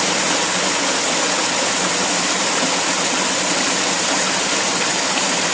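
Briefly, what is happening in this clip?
A small woodland waterfall and stream rushing steadily over rocks into a pool.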